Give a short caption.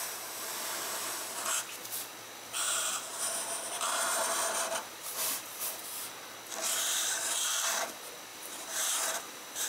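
Felt-tip permanent marker drawing on paper.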